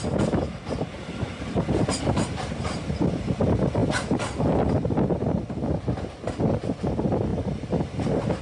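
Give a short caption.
Railway carriage rolling along track, heard from on board: a continuous rumble with irregular sharp clicks and clacks of the wheels over rail joints and pointwork.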